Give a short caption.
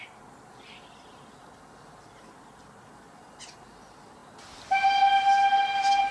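Full-size steam locomotive running.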